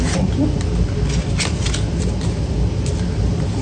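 Paper bills and laminated cards being handled and set down on a tabletop: scattered light rustles and taps over a low steady background hum.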